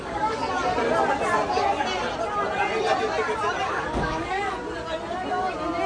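Crowd chatter: many people talking at once, with several voices overlapping at a steady level and no single speaker clear.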